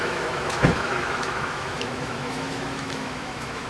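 Street traffic noise from a busy road, with one sharp thump about a second in.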